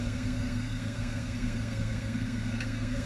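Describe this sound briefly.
Engine of a RANS S7 Courier floatplane running at low power as it taxis on the water, the propeller turning slowly. Steady, with small shifts in pitch.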